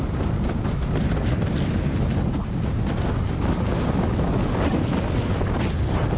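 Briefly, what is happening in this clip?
Wind buffeting a GoPro action camera's microphone as a slalom windsurf board planes over the water, with water rushing and slapping under the board. A steady, heavy rumble with no let-up.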